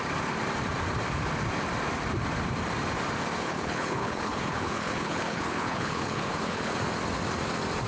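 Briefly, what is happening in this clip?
An engine running steadily.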